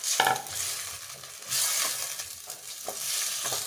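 Water sizzling in a pan of hot spiced cauliflower and potato, with a wooden spatula stirring and scraping in the pan. The sizzle swells briefly about two seconds in.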